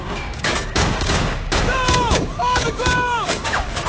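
Rapid gunfire with many shots in close succession, bullets striking a man's metal body armour. From about two seconds in, several ringing tones fall in pitch among the shots.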